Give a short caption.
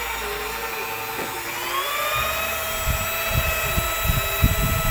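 Handheld electric drill with a mixing shaft running steadily in a bucket, stirring thick homemade dishwashing liquid until it thickens.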